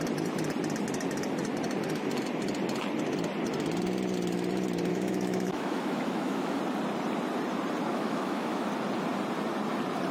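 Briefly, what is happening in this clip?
Steady rushing noise of a mountain stream running under a snow bridge.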